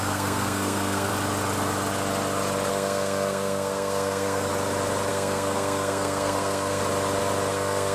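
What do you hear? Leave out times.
Honda four-stroke lawn mower engine pull-started by its recoil cord.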